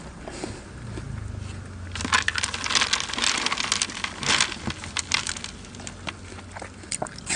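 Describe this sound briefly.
Close-miked bites into chilled watermelon wedges: crisp, juicy crunches and wet chewing, repeated in bursts with sharp clicks between.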